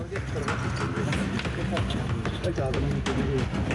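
Rescue workers' voices in the rubble, several people talking over one another in short bursts. Scattered knocks and clatter run through it, over a low steady hum.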